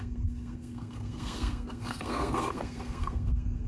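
Plastic model car body and its separate top being handled and turned in the fingers: faint, irregular rubbing and scraping of plastic with a few light clicks, busiest around the middle.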